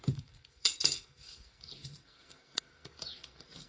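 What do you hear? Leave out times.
Blade chopping into a coconut.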